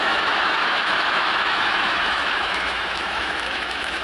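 An audience laughing at a joke, swelling in the first second and slowly dying away.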